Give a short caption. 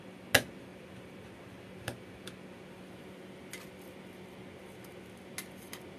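Scattered light clicks and ticks of a precision screwdriver and tiny screws against a Redmi phone's frame as screws are driven in, several in all.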